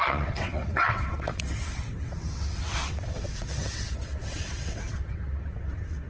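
Chow chow puppy giving two short barks about a second apart, near the start.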